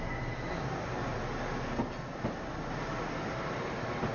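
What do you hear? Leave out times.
Tokyu Setagaya Line 300-series two-car tram running past close by, its motor whine rising in pitch as it picks up speed.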